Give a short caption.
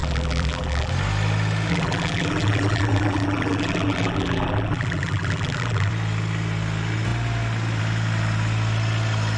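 Ventrac 4500Y articulated tractor's engine running as the tractor is driven along.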